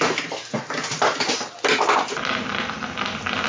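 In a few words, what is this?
spatula on pot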